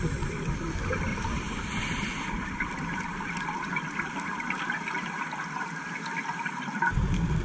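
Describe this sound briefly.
Scuba diver breathing through a regulator underwater, heard through the camera housing: a short hiss on each inhale.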